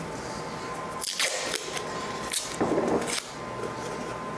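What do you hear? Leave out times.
Masking tape being pulled off the roll and torn into short strips, with rustling and pressing as the strips are folded over the rim of a stainless steel tumbler. The tearing comes as several short bursts spread through, in clusters, over a steady faint tone.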